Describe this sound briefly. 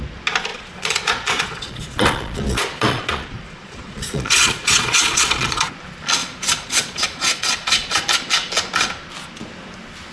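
A hand ratchet clicking in quick bursts with short pauses between them as it backs out the bolts holding the engine's sheet-metal cooling shroud.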